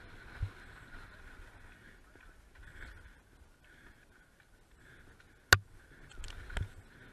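Mountain bike rattling down a rough dirt trail, with a steady hiss and knocks from the bike as it hits bumps. The loudest is one sharp crack about five and a half seconds in, followed by a cluster of knocks about a second later.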